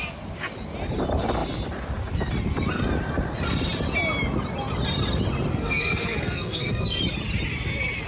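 Gulls calling, a run of short, repeated cries one after another, over a steady low background noise.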